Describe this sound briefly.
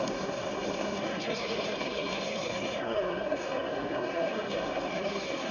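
1942 metal lathe running steadily with a constant pitched hum while a radius cutting tool skims the face of an aluminium wheel rim. A rasping scrape of the cut comes and goes over the hum.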